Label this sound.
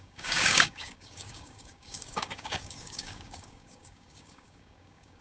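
water splash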